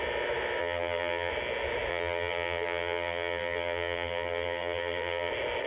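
Steady, harsh buzzing static from a Kenwood FM dual-band mobile radio's speaker, the receiver tuned to the aircraft band in AM: this is the radio-frequency interference being tracked down as power line noise. A low rumble from the moving truck runs underneath.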